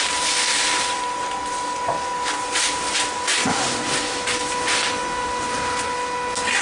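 Workshop handling noises: a scattering of light clicks and knocks, about a dozen, with firmer knocks about three and a half seconds in and near the end, over a faint steady hum.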